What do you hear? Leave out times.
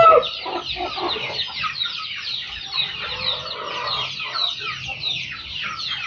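A flock of chickens.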